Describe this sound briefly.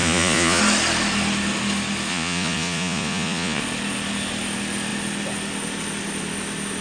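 A motor vehicle engine running with a steady hum.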